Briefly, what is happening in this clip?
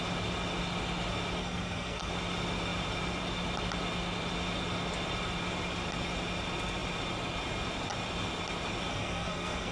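Steady flight-deck noise of a Boeing 717 in descent.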